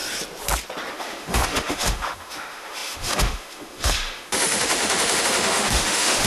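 Gunfire: single shots every half second or so, then a rapid stretch of automatic fire about four and a half seconds in that lasts about two seconds, followed by a few more shots.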